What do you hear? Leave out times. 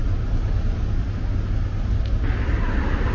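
Steady low rumble of outdoor traffic noise.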